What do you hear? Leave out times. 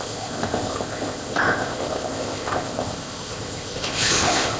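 Sugar syrup with raw mango slices simmering in a steel wok, a faint steady bubbling crackle.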